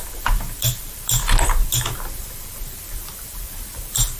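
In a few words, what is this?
computer mouse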